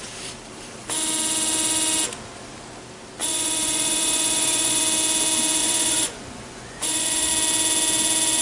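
AC 220 V universal motor running on DC, switched on and off three times, its rotation reversed to counterclockwise. Each run is a steady whine with many overtones that starts and stops abruptly: about a second, then about three seconds, then about two seconds.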